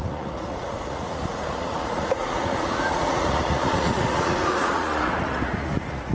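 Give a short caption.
A motor scooter passing close by.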